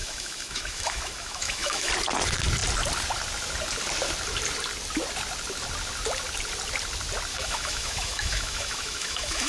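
Small waves lapping and splashing against the rocky lake shore, with an irregular run of little clicks and splashes and a louder splash about two seconds in.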